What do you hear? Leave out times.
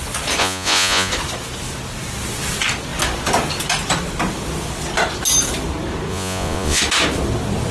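Scattered knocks and clatter of tools being handled and a metal tool chest drawer sliding open and shut.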